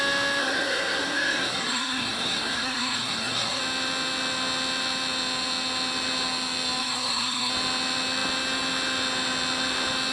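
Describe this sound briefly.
Electric motor and propeller of a Hubsan Spyhawk RC plane whining steadily in flight, heard from the camera mounted on the airframe.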